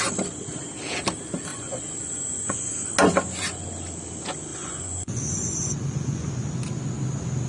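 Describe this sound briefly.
Crickets chirping steadily, with a few sharp knocks of a large kitchen knife striking a wooden cutting board while a raw chicken is cut up.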